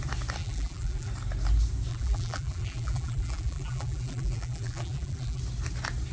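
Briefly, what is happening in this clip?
Guinea pigs munching fresh greens and hay: a steady run of small crisp crunches and clicks over a low hum.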